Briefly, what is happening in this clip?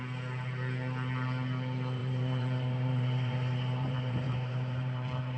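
Cessna 208 Grand Caravan's PT6A turboprop and propeller giving a steady low drone with a whine above it as the plane taxis along the runway.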